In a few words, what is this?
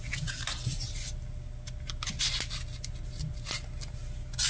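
paper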